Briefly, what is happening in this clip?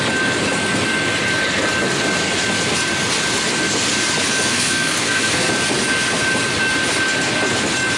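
Freight train of coil cars loaded with steel coils rolling steadily past: a continuous rolling rumble and rattle of the cars' wheels on the rails, with a thin steady high whine over it.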